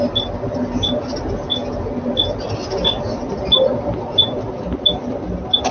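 Short, high ticks or beeps repeating at a steady pace, about three every two seconds, over a low steady background hum.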